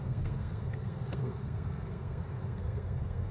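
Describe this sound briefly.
Steady low rumble of a car's engine and tyres heard from inside the cabin as the car rolls slowly, with a few faint ticks.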